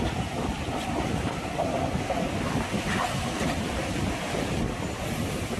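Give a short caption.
Light cargo truck driving onto a ferry's loading ramp, its engine pulling steadily under load as its tyres roll over the steel grating and ramp plates.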